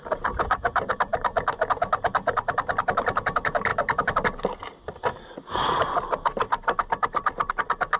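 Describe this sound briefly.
Screwdriver scraping back and forth on metal inside an opened Fiat tractor klaxon horn, cleaning the dirty contact points.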